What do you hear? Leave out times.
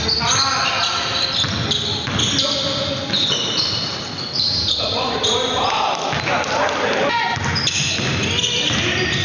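Voices in a large gym over the thumps of a basketball being dribbled on the hardwood court.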